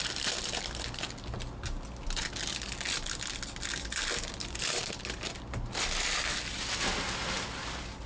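Foil wrappers of Bowman Jumbo baseball card packs crinkling and tearing as they are pulled open and crumpled, in irregular rustles with a sharper crackle about four and a half seconds in.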